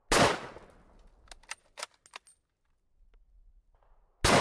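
Two single-shot shotgun blasts, about four seconds apart, each with a short fading echo, and a few sharp metallic clicks in between.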